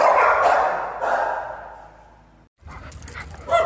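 A dog barking loudly, the sound fading away over about two seconds; after a brief break, a dog whining in short high yelps near the end.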